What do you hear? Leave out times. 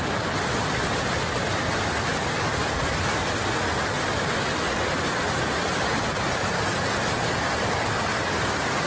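Muddy flash flood torrent rushing past, a loud, steady wash of moving water.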